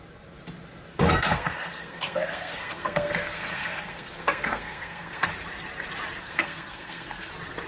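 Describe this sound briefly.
A spoon stirring a pot of simmering braised-oxtail gravy, with scattered clinks and scrapes against the pot.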